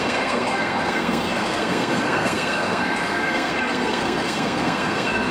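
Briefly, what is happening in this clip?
Freight train of steel aggregate hopper cars rolling past, a steady, loud rolling noise of steel wheels on rail, with a faint steady high-pitched ring running over it.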